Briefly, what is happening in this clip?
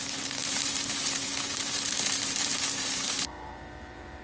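Food sizzling in a hot frying pan.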